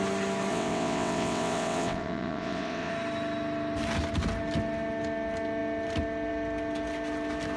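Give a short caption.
Hydraulic horizontal baler running.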